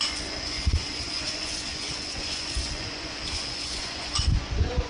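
A metal spoon clinking against ceramic bowls as cornflakes are spooned from a small bowl into a larger one, with a few dull low thumps, the loudest about half a second in and a cluster near the end.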